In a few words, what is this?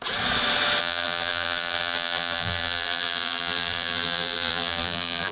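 power drill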